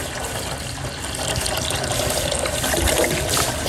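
Water pouring in a steady stream into a stainless steel pan, splashing as the pan fills.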